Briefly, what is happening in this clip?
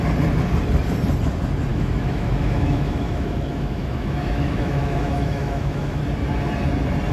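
Freight train of autorack cars rolling past close by: a steady rumble and clatter of steel wheels on the rails.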